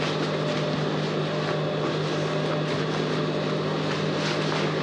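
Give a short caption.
A steady low electrical hum, with faint brief rustles of thin raincoat fabric being handled now and then.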